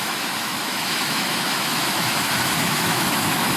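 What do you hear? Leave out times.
Small surf breaking and washing up a sandy beach.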